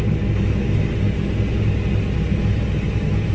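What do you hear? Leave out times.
Harvest machinery running steadily under load: a deep, even engine drone from the tractor towing the grain cart and the Claas Lexion combine harvesting wheat alongside while unloading grain.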